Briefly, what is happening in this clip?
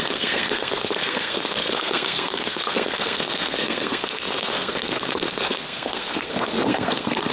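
Thick cherry plum sauce boiling in a large metal pan.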